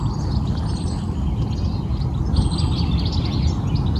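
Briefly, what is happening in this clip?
Birds chirping and singing over a low steady rumble.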